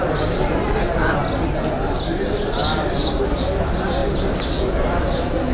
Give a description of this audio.
India, Karnataka, Bangalore, Krishnarajendra-market